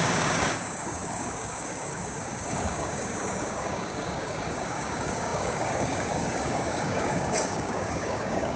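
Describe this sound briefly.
A shallow rocky river running over small rapids: a steady rush of water.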